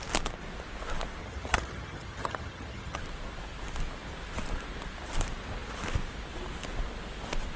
grube louise, walk thru high grass to small river
daytime walk thru high grass and dry branches to a small river
soundmap nrw: social ambiences/ listen to the people - in & outdoor nearfield recordings